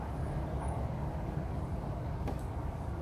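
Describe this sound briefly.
Inside a Hyundai Rotem R-Train electric multiple unit running at speed: steady low rumble of the wheels on the rails and the running gear.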